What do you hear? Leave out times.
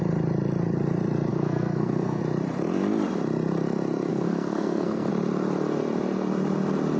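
KTM motorcycle engine running steadily under way.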